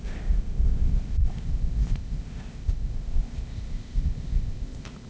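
Wind buffeting the camera microphone: a low, uneven rumble that rises and falls, with a few faint ticks.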